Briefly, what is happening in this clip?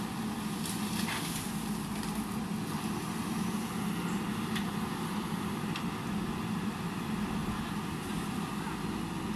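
JCB backhoe loader's diesel engine running steadily as the machine digs.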